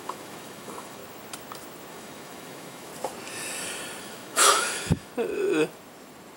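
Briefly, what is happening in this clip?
Scattered faint clicks and rustles from hands moving while signing.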